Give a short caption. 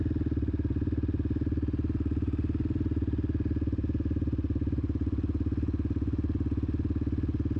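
Yamaha Raptor 700 quad's single-cylinder four-stroke engine idling steadily while the quad stands still.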